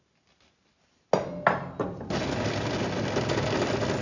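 About a second of near silence, then a few sharp knocks and a bench drill press motor starting up and running steadily, with a low hum.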